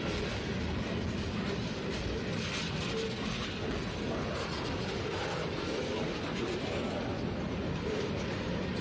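Norfolk Southern mixed freight train's boxcars and centerbeam lumber flatcars rolling past at speed over a road crossing: a steady, loud rumble with a clatter of steel wheels on the rails.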